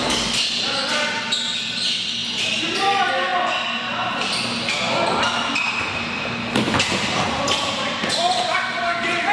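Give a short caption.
A basketball being dribbled and bouncing on an indoor court floor during a pickup game, echoing in a large gym, with players' voices calling out over it.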